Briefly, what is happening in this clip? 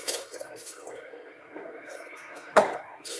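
Small glass lab vessels being handled: light clinks and rasping scrapes of glass in two runs.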